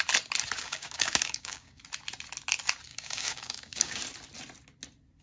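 A trading-card booster pack wrapper crinkling and tearing as it is opened by hand, a dense crackle that dies down about four and a half seconds in.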